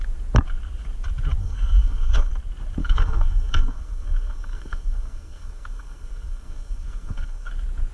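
Wind buffeting the microphone in a steady low rumble, with a few sharp knocks and clicks of rod-and-reel handling as a hooked striped bass is fought in.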